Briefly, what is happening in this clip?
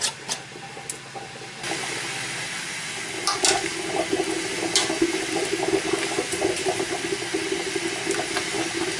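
A few light metallic clicks as screw bands are tightened on glass mason jars.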